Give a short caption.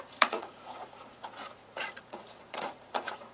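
Scattered light clicks and taps as a replacement control panel is handled and fitted into a home coffee roaster's metal casing.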